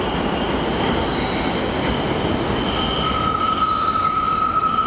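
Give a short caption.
New York City subway train pulling away, its traction motors whining in steady tones that glide upward in pitch as it speeds up, over loud running noise.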